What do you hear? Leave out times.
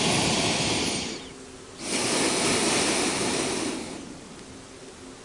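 Slow, faint ujjayi breathing through the nose.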